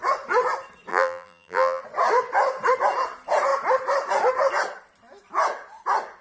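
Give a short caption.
Kangal shepherd dogs barking furiously at each other in rapid, nearly continuous volleys with brief pauses, a sign of aggression while held back on a chain.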